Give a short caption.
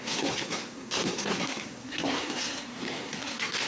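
Kitten moving about inside a mesh pop-up hamper on a wooden floor.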